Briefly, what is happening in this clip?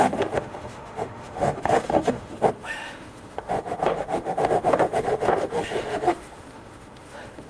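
Hand rasp scraping back and forth along the edge of a wooden deck stair in quick, continuous strokes, smoothing and blending out gouges.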